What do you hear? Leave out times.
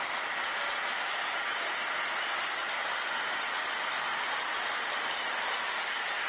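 Automatic beer-bottle washing machine running: a steady, dense mechanical clatter from its chain-driven conveyor and the glass bottles it carries, with faint ticks throughout.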